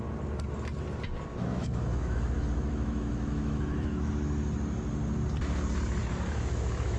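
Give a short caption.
A mini excavator's engine and a brush chipper running together steadily, with a noisy rush that comes and goes as the excavator's grapple feeds brush and branches into the chipper.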